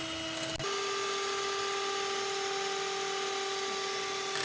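Electric hand mixer running steadily, its beaters whisking eggs and powdered sugar in a glass bowl, with a steady motor whine. About a second in there is a click, and the whine steps slightly higher in pitch.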